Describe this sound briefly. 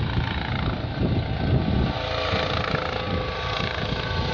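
Eurocopter EC135 helicopter coming in to land.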